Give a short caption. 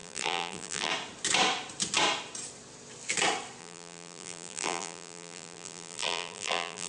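Kitchen knife chopping an onion on a cutting board: about a dozen separate, unevenly spaced knocks of the blade on the board.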